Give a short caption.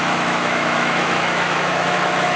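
Honda GX390 single-cylinder generator engine running steadily with no load at about 3600 rpm, its governed speed just raised by turning in the speed screw above the carburetor.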